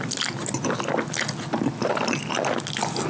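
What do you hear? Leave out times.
Wet, smacking mouth sounds of a person chewing and slurping saucy rosé fettuccine.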